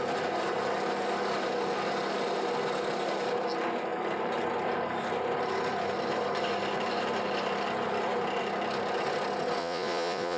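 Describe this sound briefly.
Drill press running steadily, its thin cutting bit rasping into a block of sono kembang (angsana) hardwood held against it by hand, over a constant motor hum.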